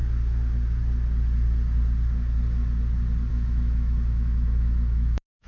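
Steady low rumble with a faint hiss above it, cutting off suddenly near the end.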